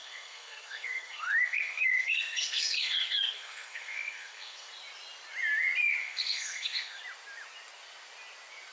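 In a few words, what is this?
bird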